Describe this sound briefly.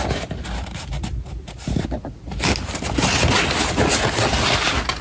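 Cardboard ration box being handled and turned in gloved hands.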